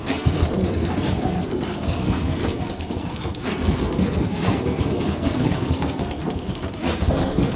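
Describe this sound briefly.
Automatic power-cord crimping machine running, a steady, dense run of mechanical clicks and knocks from its fixture conveyor and crimping heads.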